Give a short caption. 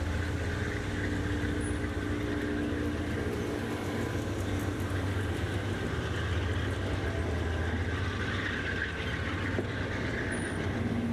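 Amtrak single-level stainless-steel passenger cars rolling past close by: the steady, loud rumble and clatter of steel wheels on the rails.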